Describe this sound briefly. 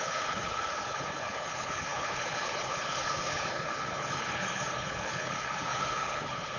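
The four Pratt & Whitney F117 turbofans of a Boeing C-17A Globemaster III at taxi power as it turns onto the runway to line up.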